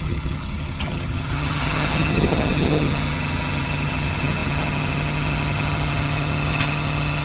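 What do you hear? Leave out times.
Diesel engine of a Crane Carrier Company integrated rear loader garbage truck running at idle and low speed.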